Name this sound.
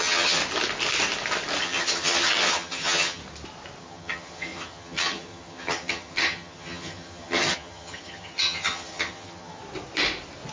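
chair caster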